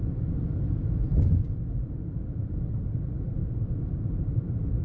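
Steady low rumble of a car's road and engine noise heard from inside the moving car, with one short knock about one and a half seconds in.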